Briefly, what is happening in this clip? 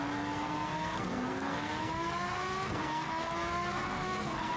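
Victrip Janus e-bike's electric motor whining under pedal assist, its pitch rising and falling again and again as the bike speeds up and eases off, with a low wind rumble on the microphone.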